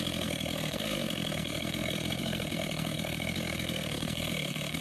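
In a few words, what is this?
chainsaw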